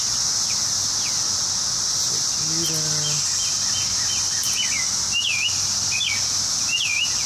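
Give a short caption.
Steady high-pitched drone of a periodical cicada chorus.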